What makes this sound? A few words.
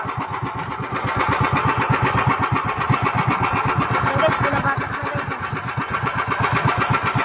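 boat engine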